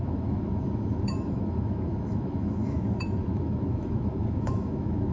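Metal fork clinking against a noodle bowl: three ringing clinks about a second and a half to two seconds apart, with fainter taps between, over a steady low background hum.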